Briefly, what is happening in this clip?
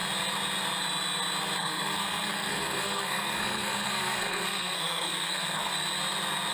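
Hexacopter's six electric motors and propellers whirring, heard loud and close from a camera on the craft: a steady high whine whose pitch shifts a little as the motors speed up and slow down to steer.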